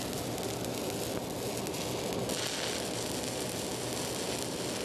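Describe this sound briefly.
Two stick-welding (SMAW) arcs burning at once on opposite sides of a 1-inch steel double V-groove plate, laying fill passes with 7018 electrodes.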